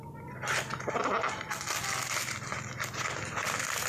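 Parcel packaging being cut and pulled open by hand with a small blade: wrapping and packing tape crinkling and rustling, with irregular crackles and small snaps. It opens with a single sharp snap.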